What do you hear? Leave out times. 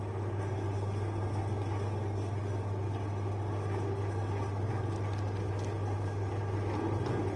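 Electric meat grinder motor running steadily with a low hum, its auger turning and pushing ice cream through the plate.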